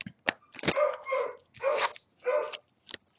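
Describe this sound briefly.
A dog gives about five short barks in quick succession, with a few light clicks of cards being handled.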